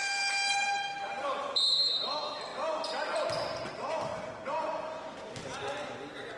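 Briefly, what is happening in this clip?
Basketball game in an echoing sports hall: a ball bouncing on the court, with players and spectators shouting.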